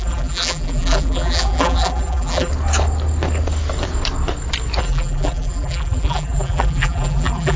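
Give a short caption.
A person eating a spicy seafood salad with crisp fresh vegetables: scattered crunches, chewing and the small clicks of shellfish being picked over.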